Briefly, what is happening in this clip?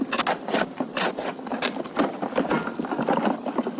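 Trash bags, cardboard and household junk being loaded onto the bed of a truck: an irregular run of knocks, thumps and clatters with crackly rustling between them.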